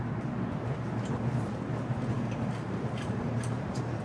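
A few faint, light metallic clicks of steel bolts being handled and started by hand into the flange joining the electric rotary actuator to its A drive, over a steady low hum.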